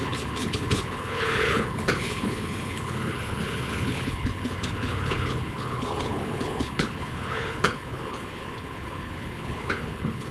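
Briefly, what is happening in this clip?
Flat paintbrush dabbing and scrubbing oil paint on a taped-down painting surface: quiet, irregular light taps with a few short scratchy brush strokes.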